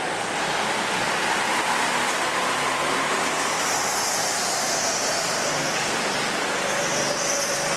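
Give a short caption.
Go-kart engine running as the kart laps, its pitch rising and falling over and over as it speeds up and slows for the corners.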